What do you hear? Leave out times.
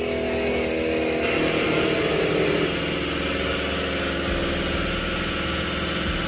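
Supercharged Hemi V8 of a tuned 2020 Dodge Charger SRT Hellcat running on a chassis dyno.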